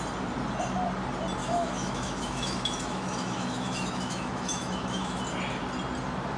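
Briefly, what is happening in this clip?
Wind chimes ringing lightly and irregularly, a scatter of short high notes at several pitches, over a steady low hum.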